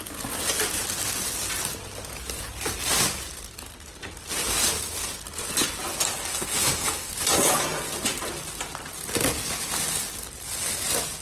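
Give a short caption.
Clear plastic wrapping crinkling and crackling as it is handled and pulled off white metal wire drying-rack sections, with light clinks and knocks of the wire frames.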